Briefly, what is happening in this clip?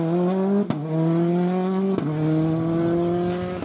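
Rally cars at full throttle one after another, engines revving up through the gears with a sudden drop in pitch at each upshift.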